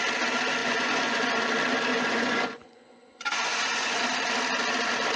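A bowl gouge cutting into a monkey puzzle bowl as it spins on a wood lathe: a loud, steady shaving noise. The cut stops for under a second about two and a half seconds in, then picks up again.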